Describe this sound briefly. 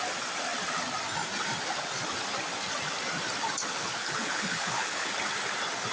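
Shallow rocky stream rushing and splashing over boulders in small cascades.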